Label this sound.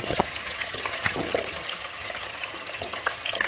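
frying onions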